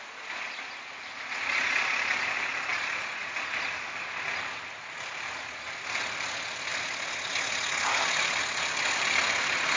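Distant heavy engines running: a steady hum that swells about one and a half seconds in and then holds.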